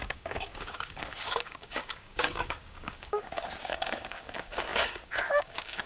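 Cardboard boxes being handled and their flaps opened by hand: irregular scraping, rustling and light knocks of cardboard.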